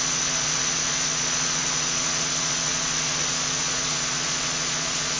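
Steady electrical mains hum with a faint high whine and hiss from the sound system or recording line, with no voice and no room sound in it.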